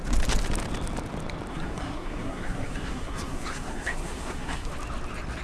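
A dog panting as it runs to fetch a thrown toy, with faint scattered ticks over a steady background hiss.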